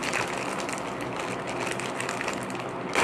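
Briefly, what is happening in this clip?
Packaging crinkling and rustling as it is handled and pulled open.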